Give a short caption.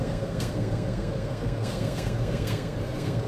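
Steady low hum of room noise.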